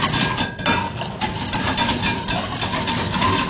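Wire whisk beating milk and cocoa in a stainless steel saucepan, its wires clicking quickly and unevenly against the sides and bottom of the pan.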